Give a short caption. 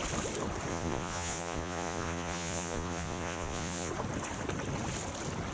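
Wind buffeting the microphone over open sea, with water rushing and splashing around a surfski as it is paddled.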